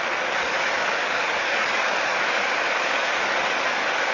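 Steady hiss of heavy rain, even and unbroken.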